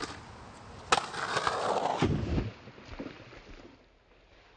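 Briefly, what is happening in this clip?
Skateboard on concrete.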